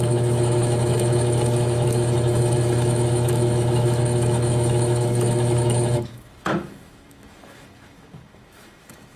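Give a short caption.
920B toroid winding machine running steadily as it winds wire onto a toroid core.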